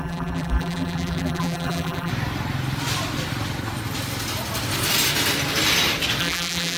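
AGS D8 automatic boom barrier's electric gear motor running with a steady low hum as the arm swings down and back up. A louder, hissier noise rises over it about four and a half seconds in and dies away before the end.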